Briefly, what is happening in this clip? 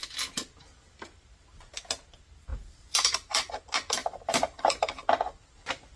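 A screwdriver backing screws out of the plastic housing of a GE Dash 3000 patient monitor: a run of small, irregular clicks and ticks.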